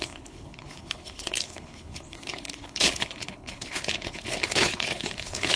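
Thin plastic mailer bag being torn open and crumpled in the hands: irregular crinkling and crackling that gets louder in the second half.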